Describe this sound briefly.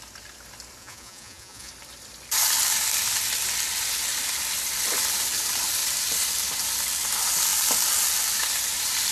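Minced pork frying with chopped garlic in a hot non-stick pan, sizzling loudly as a wooden spatula stirs and breaks up the meat, with occasional light taps of the spatula on the pan.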